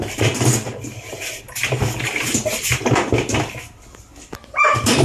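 Knocks and clatter as the loosened inner tub of a top-load washing machine is worked free of its centre shaft, with high whining squeals near the end.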